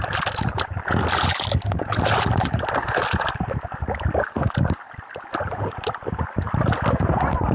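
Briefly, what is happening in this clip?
Floodwater current rushing, with many sharp crackles over the steady noise.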